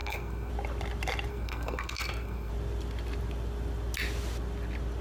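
A person sipping sparkling soda from a glass: faint sipping and mouth sounds with small scattered clicks, and one sharper click about three and a half seconds in.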